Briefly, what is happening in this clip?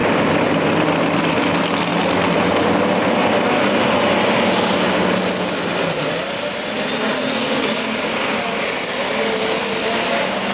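Turbocharged diesel engine of a Super Stock pulling tractor running hard against the sled.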